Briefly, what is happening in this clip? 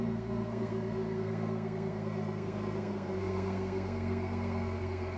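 Ford GT's twin-turbo 3.5-litre V6 idling steadily.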